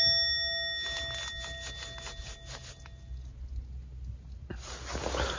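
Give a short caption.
Clicks and handling noises with three short pitched chirps.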